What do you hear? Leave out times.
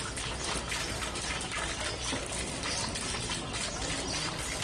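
Small garden fountain trickling steadily into a pond, with many small splashes.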